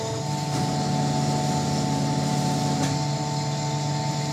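Electric sausage-filling machine switched on and running with a steady multi-tone hum while it pushes haggis mixture into a natural beef-tripe casing.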